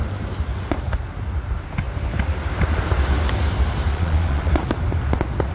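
Fireworks display: aerial shells bursting overhead in irregular bangs, sparser in the middle and coming thick near the end.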